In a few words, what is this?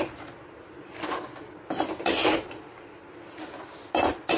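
strainer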